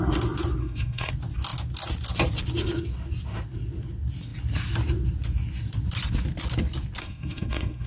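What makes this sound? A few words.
ratchet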